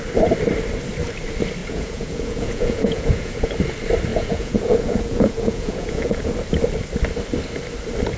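Muffled underwater noise picked up by a camera moving through the water: a knock right at the start, then scattered small clicks and knocks over a faint steady hum.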